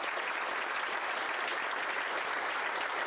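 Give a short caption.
Audience applauding.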